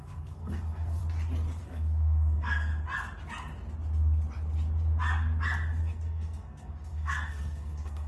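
Miniature Poodle puppies yipping in short, high barks: three in quick succession about three seconds in, two more a couple of seconds later, and one near the end. A steady low rumble runs underneath.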